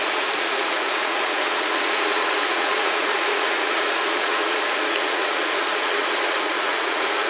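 N700 series Shinkansen train rolling slowly past on elevated track as it pulls into the station, a steady running noise. A faint high whistle joins it about one and a half seconds in.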